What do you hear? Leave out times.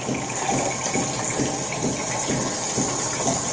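Hot oil in a nonstick wok sizzling steadily as a ground masala paste is scraped in from a mixer-grinder jar, with scattered crackles and a few sharp taps of the jar and spoon.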